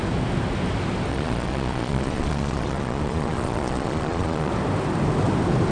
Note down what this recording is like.
At the beach, Sound of the waves, In the bush, Zoom H2n MS+XY